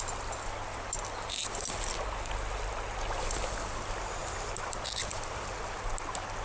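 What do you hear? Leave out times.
Creek water running steadily, under a low rumble of wind on the microphone.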